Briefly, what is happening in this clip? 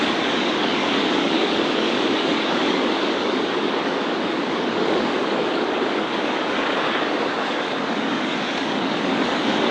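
Steady outdoor rushing noise, like wind or distant surf, slowly swelling and easing, with no distinct events.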